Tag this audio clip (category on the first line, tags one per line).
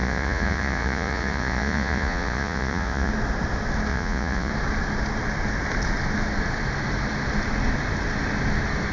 Soundscapes > Nature
raspberry-pi
phenological-recording
weather-data
soundscape
modified-soundscape
field-recording
artistic-intervention
natural-soundscape
sound-installation
Dendrophone
data-to-sound
alice-holt-forest
nature